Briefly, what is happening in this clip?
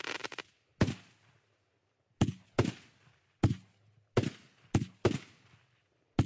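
Kimbolton Fireworks 'Blockbuster' single-ignition cake firing shot after shot.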